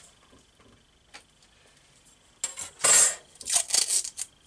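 Workbench handling noises: a steel rule laid down with a metallic clatter and masking tape pulled off its roll and torn. They come as a loud rasping burst a little over halfway through, then a few shorter ones.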